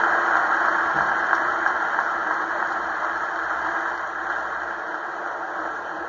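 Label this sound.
jet aircraft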